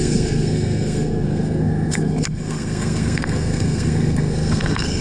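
Electric bow-mounted trolling motor running with a steady low hum, pushing the bass boat along. A few sharp clicks break through it, the loudest about two and a half seconds in.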